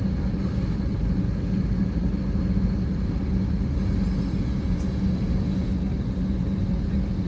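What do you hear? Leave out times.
Steady low rumble inside the cabin of an Airbus A321 as it taxis, with a constant low hum from its jet engines running at low power.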